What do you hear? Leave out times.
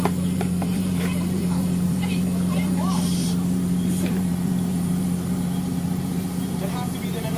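Garlic frying gently in oil in a pot set in an electric rice cooker: faint scattered crackles over a steady low hum.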